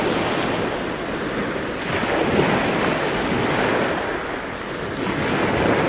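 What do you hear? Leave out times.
Surf breaking on a beach.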